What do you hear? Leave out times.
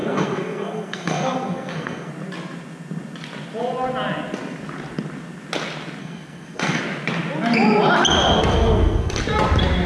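Badminton play in a large gym: many sharp racket strikes on the shuttlecock and thuds of footsteps on the wooden court, with voices echoing in the hall.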